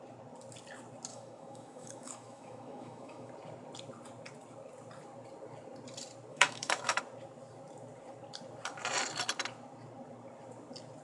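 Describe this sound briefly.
Someone eating a lettuce salad with a fork: scattered sharp clicks and wet crunches.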